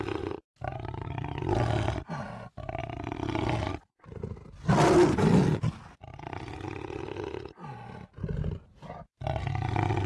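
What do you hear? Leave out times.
A jaguar roaring again and again, a run of separate calls spliced together with abrupt cuts and short silent gaps between them.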